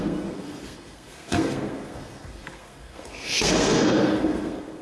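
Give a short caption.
Roundhouse kicks landing with the ball of the foot on a handheld kick shield.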